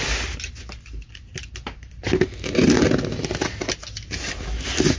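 Cardboard box being cut and torn open, with packaging rustling and crinkling and a few sharp knocks, the loudest about halfway through.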